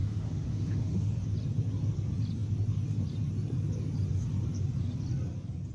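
Rice-field outdoor ambience: a steady low rumble with faint, short high chirps of birds or insects scattered through. It fades out near the end.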